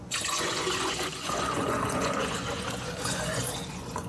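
Orange Hi-C poured in a steady stream from a paper fast-food cup into a tall plastic cup, filling it. The pour starts about a third of a second in.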